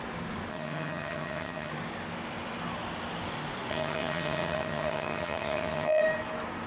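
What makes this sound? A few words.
horn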